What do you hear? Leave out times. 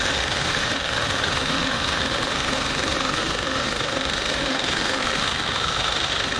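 Massey Ferguson 1035 DI tractor's three-cylinder diesel engine running steadily under load while pulling a tined cultivator through dry soil.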